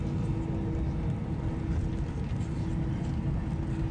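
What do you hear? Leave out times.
Steady low rumble of an Airbus A320's engines and airframe heard from inside the passenger cabin while taxiing after landing, with a constant hum over it.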